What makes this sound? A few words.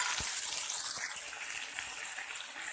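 frying oil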